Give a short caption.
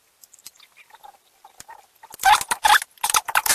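A small circuit board being worked free from a larger board and handled on a workbench.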